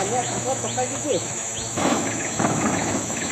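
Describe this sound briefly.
Steady chorus of forest insects, crickets or cicadas, keeping up a continuous high shrill.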